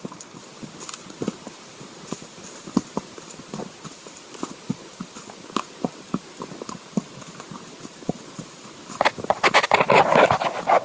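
Horses walking on a leaf-covered dirt trail: scattered soft hoof thuds and clicks, then a louder stretch of crunching, rustling leaves near the end.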